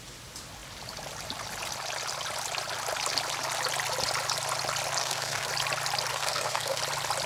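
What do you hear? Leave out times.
Water from clay-pot fountains spraying and splashing into a pond.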